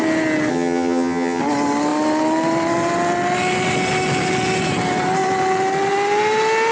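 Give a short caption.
Yamaha R6 600cc inline-four race engine at high revs, heard from the bike over wind rush.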